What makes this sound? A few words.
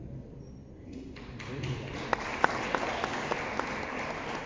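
applause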